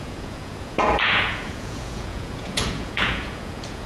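Snooker shot: the cue tip strikes the cue ball about a second in, and a fifth of a second later the cue ball hits a red with a loud, ringing click. Two more clicks of balls knocking together follow near the end, the second louder, with a faint tick just after.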